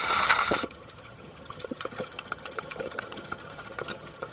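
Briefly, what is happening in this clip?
Underwater ambience: a steady hiss dotted with fine crackling clicks.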